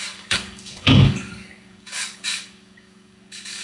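A short click, then a louder dull thump about a second in, over a faint low hum, with a few faint soft rustles after.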